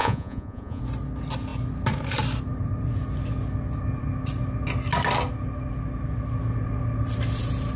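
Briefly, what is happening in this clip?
Electric mixer running steadily.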